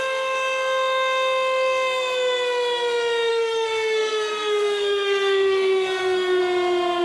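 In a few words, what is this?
siren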